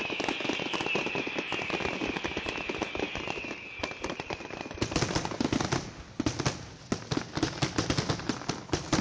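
Aerial fireworks going off in a dense run of rapid bangs and crackles. A high whistling tone slowly falls in pitch over the first half and stops about halfway. A louder barrage of sharp reports follows in the last few seconds.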